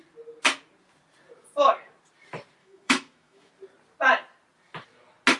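Two handheld food cans tapped together, giving sharp clinks in pairs about half a second apart, with the second clink of each pair the louder. A pair comes every two and a half seconds or so, once per exercise rep.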